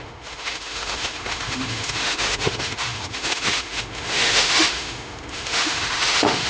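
Plastic and foam packing wrap crinkling and rustling as it is pulled open by hand, loudest about halfway through, then two sharp knocks near the end as the acrylic block is set down on the wrap.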